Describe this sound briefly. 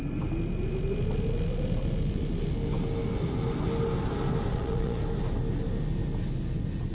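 A dense low rumble with one tone that dips.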